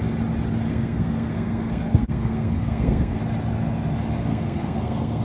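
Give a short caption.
Combine harvester running while unloading, heard from the cab.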